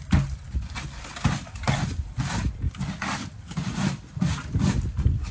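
Snow-packed green plastic bin being handled and knocked: a run of crunching scrapes and dull knocks, about two a second.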